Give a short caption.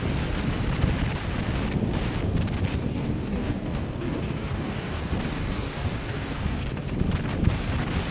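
Wind rushing and rumbling over the microphone of an action camera on a moving 2005 BMW K1200S motorcycle, with the bike's inline-four engine faintly underneath.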